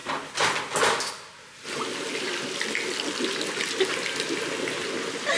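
A few knocks, then, after a cut about one and a half seconds in, water running steadily.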